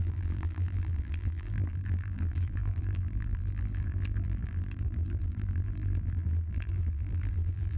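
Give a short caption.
Steady, loud low rumble of wind buffeting and ride vibration picked up by a seat-post-mounted GoPro Hero 2 in its housing on a moving bicycle, with road traffic from the adjacent roadway mixed in.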